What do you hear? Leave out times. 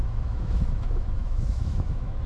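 Toyota Tundra heard from inside the cab while driving an off-road trail: a steady low rumble of engine and tyres, with a few faint clicks and knocks.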